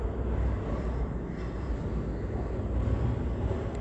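Fiat 480 tractor's diesel engine idling steadily, a low even rumble.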